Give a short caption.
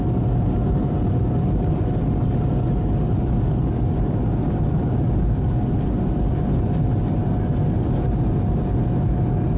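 Cabin sound of an Avro RJ100 'Jumbolino' during its takeoff roll and climb-out. Its Lycoming LF507 turbofans run at takeoff power, a steady high whine over a deep, heavy rush of engine noise.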